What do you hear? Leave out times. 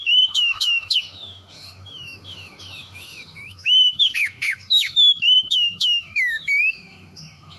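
Oriental magpie-robin singing.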